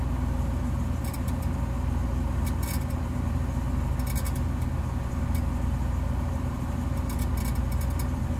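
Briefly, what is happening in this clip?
Steady low mechanical hum made of several held tones.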